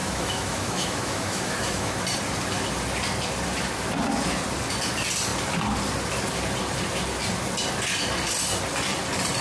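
Curry with eggs simmering in a wok over a gas flame, a steady low sizzle, with a few knocks and clinks of pots and kitchen utensils. The two loudest knocks come about four and five and a half seconds in.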